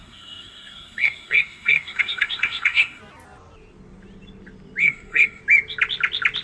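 A bird singing the same phrase twice, about four seconds apart: a few spaced notes that quicken into a rapid run and rise slightly in pitch before stopping.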